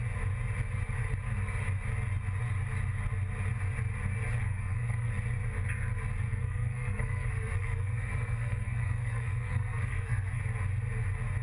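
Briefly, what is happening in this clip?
A loud, steady engine drone with a constant low hum that holds one pitch throughout.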